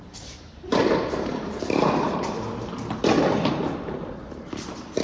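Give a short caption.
Tennis ball struck by rackets during a rally in an indoor tennis hall.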